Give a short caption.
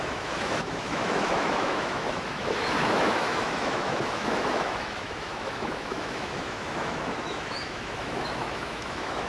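Small waves breaking at the water's edge and washing up over a sandy beach.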